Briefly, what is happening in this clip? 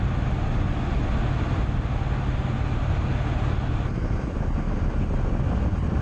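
Diesel engine of an M1078 military truck running, heard in a string of short clips.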